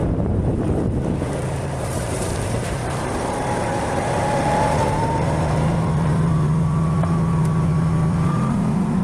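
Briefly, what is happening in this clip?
Side-by-side utility vehicle's engine running steadily as it drives along a dirt track, over a steady rushing noise.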